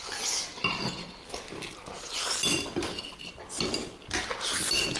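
Metal forks clinking and scraping against ceramic plates and bowls during fast eating, with several sharp clinks a second or so apart in the second half.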